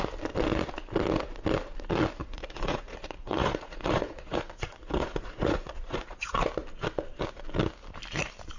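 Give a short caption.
Hard clear ice being bitten and chewed: a close run of sharp cracks and crunches, coming in clusters as each piece is bitten off and crushed between the teeth.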